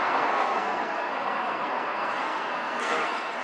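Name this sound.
train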